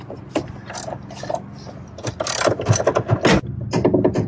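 Metal hand tool clicking and clinking against fittings as screws are worked inside a camper's electrical compartment. Scattered clicks at first, then a faster, louder run of clicks and clatter from about halfway through.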